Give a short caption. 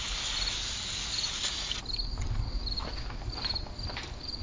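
Aerosol can of penetrating oil spraying onto a rusty engine block.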